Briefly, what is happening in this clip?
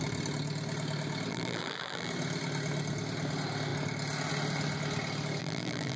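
1986 VW Jetta's four-cylinder petrol engine with an open downpipe, loud.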